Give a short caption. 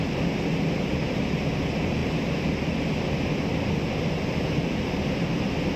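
Large container ship and its escort tug passing close: a steady low engine rumble under an even wash of noise, unchanging throughout.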